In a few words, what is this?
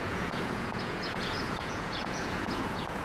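footsteps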